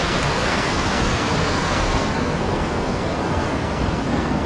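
Steady roar of rushing river water from the confluence of the Dhauli Ganga and Alaknanda, its hiss turning a little duller about halfway through.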